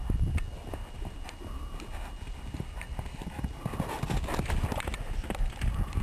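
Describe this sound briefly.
Hoofbeats of a Paso Fino stallion running and bucking on sand: uneven dull thuds over a constant low rumble.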